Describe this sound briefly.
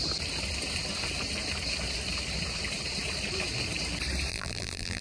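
Steady running water from a spring.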